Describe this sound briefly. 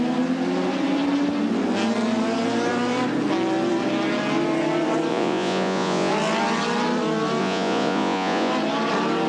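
Racing touring-car engines running hard at full throttle. The engine note climbs steadily and drops back again and again as the cars change gear.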